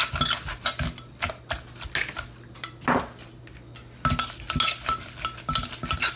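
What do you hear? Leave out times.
Wooden pestle knocking and a metal spoon scraping and clinking in a clay mortar, mixing and bruising the seasoning for papaya salad. The knocks and clinks come irregularly.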